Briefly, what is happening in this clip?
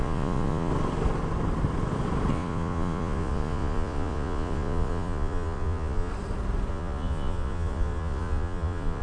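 KTM RC 200 motorcycle's single-cylinder engine running steadily under way, over constant road noise.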